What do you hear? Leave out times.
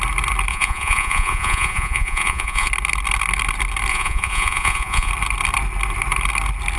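Can-Am Renegade 500 ATV's single-cylinder four-stroke engine running under way on a dirt trail, its revs rising and falling slightly, over a steady low rumble.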